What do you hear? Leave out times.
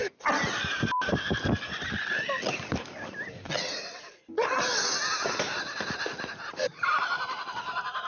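Wheezing, high-pitched laughter: long, breathy squealing laughs that sound like a horse's whinny.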